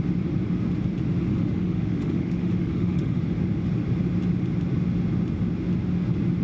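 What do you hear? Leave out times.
Steady cabin noise inside a Boeing 737-800 in flight: its CFM56 jet engines and the airflow over the fuselage make a deep, even drone with a constant low hum.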